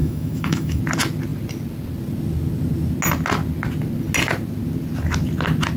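Scattered light clicks and knocks of a small hard plastic choke-tube case and its steel choke tubes and choke wrench being handled, the sharpest pair a little past halfway, over a faint low hum.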